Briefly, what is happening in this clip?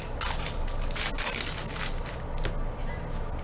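Foil trading-card pack wrappers being torn open and crinkled.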